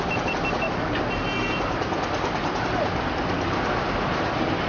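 Loud, steady rumble of passing vehicles, with a quick run of high beeps at the start and a short high horn toot about one and a half seconds in.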